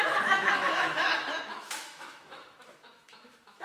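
A small audience laughing, loudest in the first two seconds and then dying away, with a few sharp knocks and a louder knock near the end.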